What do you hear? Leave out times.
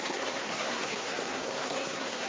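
Steady rain falling: an even hiss with many close, fine drop ticks.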